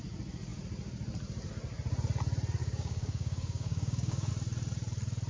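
An engine running steadily with a fast, even pulse, getting louder about one and a half seconds in.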